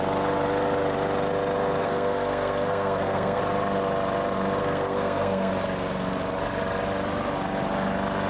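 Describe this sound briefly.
Walk-behind gas push lawn mower pull-started.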